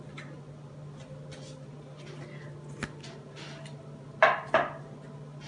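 A deck of tarot cards being shuffled by hand: faint scattered ticks and rustles, then two short, sharp snaps close together a little before the end, over a steady low hum.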